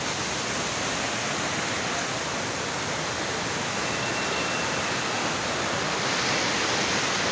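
Waterfall water rushing down rock, a steady, fairly loud noise, swollen by recent rain.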